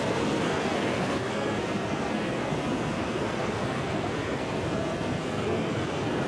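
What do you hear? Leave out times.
Tsunami floodwater surging and rushing.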